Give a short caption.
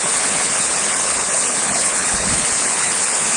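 Small waterfall splashing into a shallow pool: a steady, unchanging rush of falling water with a bright hiss on top.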